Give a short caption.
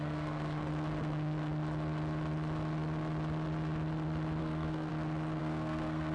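Motorcycle engine running at a steady cruising speed, a constant drone that holds an almost even pitch, with wind rushing past.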